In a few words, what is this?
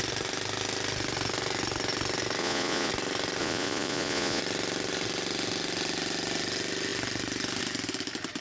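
power tool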